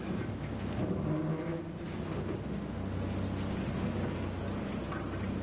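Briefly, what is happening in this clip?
Caterpillar 330D demolition excavator's diesel engine running under hydraulic load while its crusher jaws break reinforced concrete, with cracking and the rattle of falling chunks.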